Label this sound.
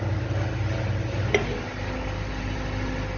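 machine hum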